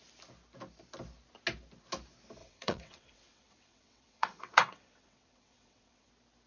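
Light knocks and clicks of hand reloading equipment and brass cartridge cases being handled during powder charging, ending in two sharp clicks about four seconds in.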